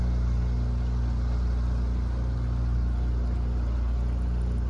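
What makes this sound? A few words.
outboard motor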